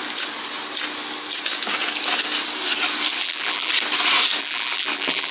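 Gloved hands rounding a ball of sticky bread dough on a plastic cutting board: soft, irregular ticks and rustles of glove and dough, over a faint steady hum.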